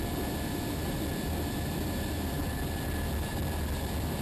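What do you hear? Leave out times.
Airbus A320-family airliner heard from inside the cockpit on takeoff and initial climb: the jet engines run steadily at takeoff thrust under a loud, continuous low rumble and rush of air.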